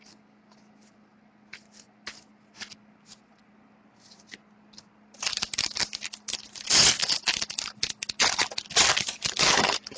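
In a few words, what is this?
card pack wrapper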